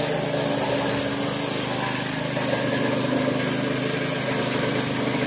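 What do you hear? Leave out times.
Small petrol engine of a railway track-maintenance machine running steadily.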